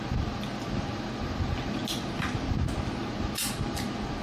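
Close-miked eating sounds: a person chewing seafood with wet mouth and lip smacks, a few of them sharp clicks, the clearest about two seconds and three and a half seconds in.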